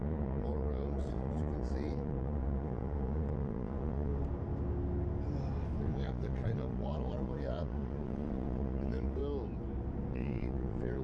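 The fishing boat's engines and machinery droning steadily and deep, heard below deck, with a few scattered clicks and knocks over it.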